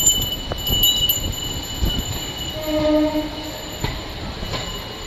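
MEMU local train running slowly past a platform: a low rolling rumble with irregular sharp knocks from the wheels. A short steady tone sounds for about a second, roughly three seconds in.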